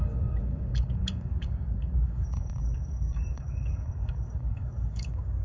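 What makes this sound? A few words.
oil draining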